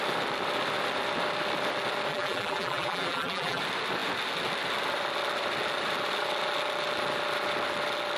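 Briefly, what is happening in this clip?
Kawasaki Ninja 150RR's two-stroke single-cylinder engine running at a steady cruising pitch.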